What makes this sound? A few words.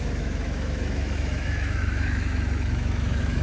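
truck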